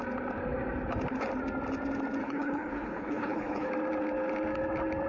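Electric bike motor whining steadily as it rides along, its pitch rising slightly as it picks up speed, over wind and road rumble. Scattered rattling clicks come from the loose handlebar camera mount.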